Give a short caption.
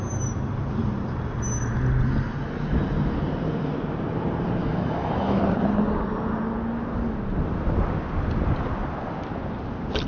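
Outdoor road noise: a steady low rumble of vehicles, swelling at times.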